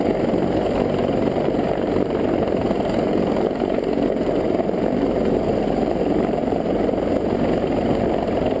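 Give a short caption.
CH-53E Super Stallion heavy-lift helicopter flying with an underslung load.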